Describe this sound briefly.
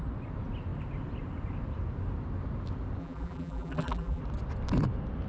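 Steady outdoor background noise, like distant road traffic, picked up by a small camera's microphone.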